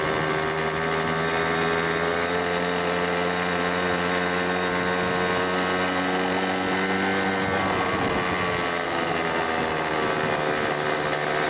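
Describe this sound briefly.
X-1 pocket bike's small two-stroke engine idling with a rapid rattling beat.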